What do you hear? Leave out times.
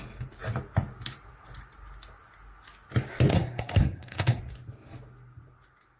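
A desk stapler clacking down several times as it staples a paper header card onto a clear plastic bag, the loudest strikes coming as close pairs of sharp clicks. Softer handling noises come between the strikes.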